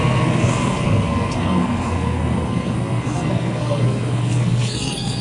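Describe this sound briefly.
Sydney Trains Waratah Series 1 electric train pulling into the platform and slowing to a stop: a steady electrical hum under a motor whine that falls in pitch as it slows.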